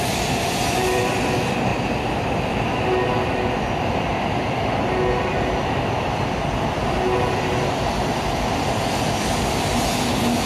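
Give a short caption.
An N700A Shinkansen train pulls out of the station and accelerates past the platform.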